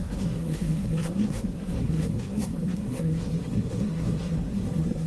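Ballpoint pen writing on sheets of paper, a run of faint, short scratching strokes over a steady low hum.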